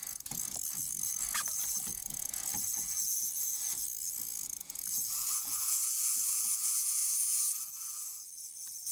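Fishing reel clicking and whirring against a hooked fish that is running line, which the angler takes for a shark. A steadier high whine comes from about five to seven and a half seconds in.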